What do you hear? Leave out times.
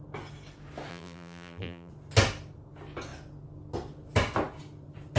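Kitchen knife chopping walnuts on a wooden chopping board.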